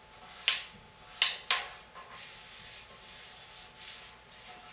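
A hand rubbing an adhesive sticker flat against a corrugated metal feed-bin wall: a faint, steady rubbing, with three short, loud strokes between about half a second and two seconds in.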